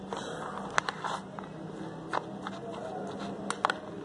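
Metal spoon stirring chopped onion, tomato and boiled chickpeas in a plastic bowl: a soft mixing rustle with a few sharp clicks of the spoon against the bowl.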